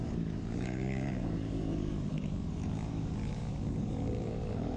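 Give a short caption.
Yamaha YZ250F single-cylinder four-stroke dirt-bike engine under way, revving up and dropping off again and again as the throttle is worked through corners and jumps.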